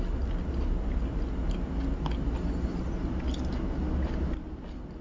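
A person chewing a mouthful of raw Hanwoo beef (yukhoe), close to the microphone, with soft wet smacks and clicks of the mouth. The chewing gets quieter near the end.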